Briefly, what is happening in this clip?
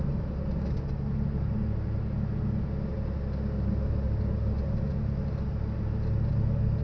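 MAN truck's diesel engine running steadily while the truck drives, a low even drone that holds throughout.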